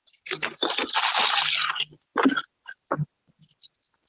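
Handling noise from a hand-pump water filter being unpacked and put together: plastic crinkling and rustling with a sharp click near the start, a couple of knocks, and light ticking of plastic parts toward the end.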